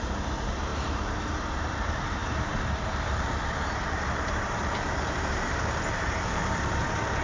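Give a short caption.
Heavy oilfield truck diesel engines running steadily while a truck is lifted on gin poles.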